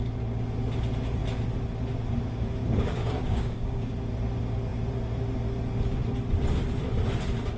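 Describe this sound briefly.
Scania K280UB city bus heard from inside the cabin.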